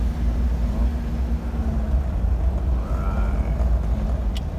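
Car driving along a road: a steady low rumble of engine and tyre noise with a constant hum.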